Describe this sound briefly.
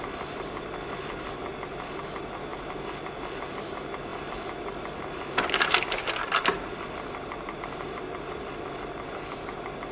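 Slide projector running with a steady fan hum.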